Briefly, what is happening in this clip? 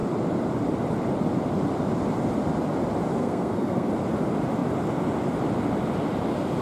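Ocean surf on the shore: a steady, unbroken wash of noise, with wind on the microphone.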